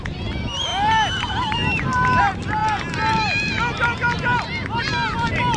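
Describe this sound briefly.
Several people shouting at a soccer game, many raised calls overlapping.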